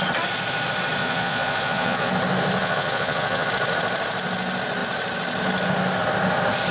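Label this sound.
chamfering machine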